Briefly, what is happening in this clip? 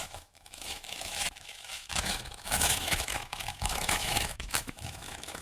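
Masking tape being peeled off a sheet of painted paper.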